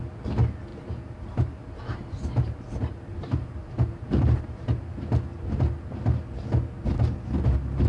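Jumping jacks: feet landing on the floor with a regular thud, about twice a second.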